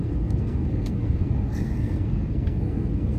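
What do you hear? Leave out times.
Steady cabin rumble of an Airbus A320-233 in flight, heard from a window seat beside the wing: engine and airflow noise from its IAE V2500 turbofans, deep and even throughout.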